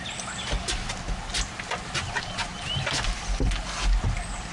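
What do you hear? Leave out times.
Scattered, irregular clicks and light knocks from rod, reel and boat handling during the fight with a hooked striper, over a steady low rumble.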